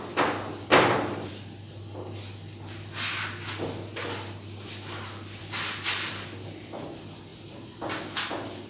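A handheld duster rubbing across a whiteboard in a series of short wiping strokes, the loudest about a second in, over a steady low hum.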